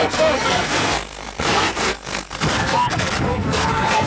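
Rugby players' distant shouts and calls during a ruck, over a rough, irregular crackling noise.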